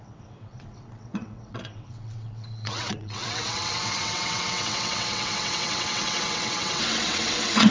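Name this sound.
cordless drill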